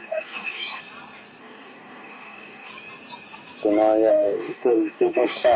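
Steady high-pitched drone of insects. A few short pitched calls break in about three and a half seconds in and again near the end.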